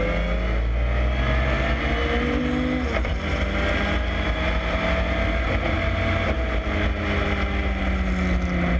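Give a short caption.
1965 Ginetta G4's engine at racing speed, heard from on board.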